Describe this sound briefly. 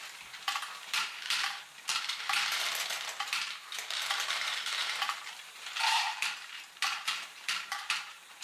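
Small plastic LEGO balls clattering and clicking through the motor-driven pump of a LEGO Great Ball Contraption, a dense, irregular rattle that swells louder at times.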